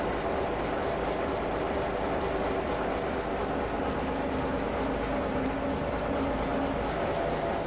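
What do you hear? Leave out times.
Inboard marine diesel engine idling, a steady, unchanging mechanical running sound.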